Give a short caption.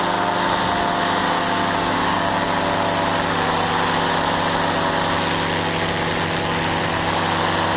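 Powered parachute's engine and propeller running steadily in flight, a loud even drone.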